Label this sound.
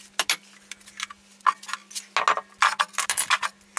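bar clamp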